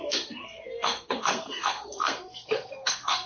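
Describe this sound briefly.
Raw cucumber slices being bitten and chewed close to the microphone.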